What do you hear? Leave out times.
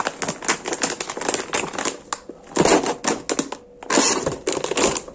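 Plastic snack packets (bags of corn sticks and a wrapped wafer bar) crinkling as they are handled and set down, in several bursts with short pauses between.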